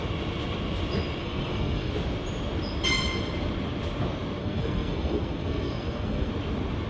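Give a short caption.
A train rolling on the rails with a steady low rumble, broken by about five brief high-pitched wheel screeches spread through it.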